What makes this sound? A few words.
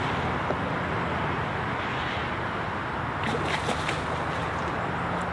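background noise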